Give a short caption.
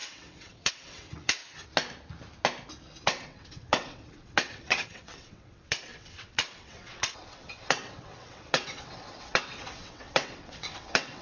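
Hand hammer striking a red-hot steel knife blade, forged from disc-plough steel, on a steel post anvil.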